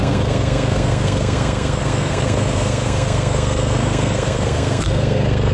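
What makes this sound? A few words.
motorcycle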